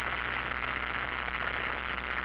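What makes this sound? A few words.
aircraft engine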